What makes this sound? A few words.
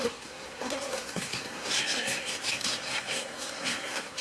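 scraping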